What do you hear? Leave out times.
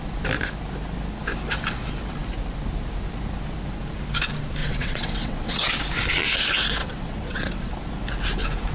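Pages of a hardcover booklet being turned and smoothed by hand.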